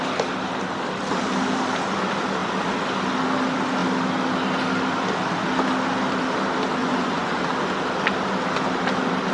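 Steady rumble of a busy railway station, with a low hum that drops in and out and a few faint ticks.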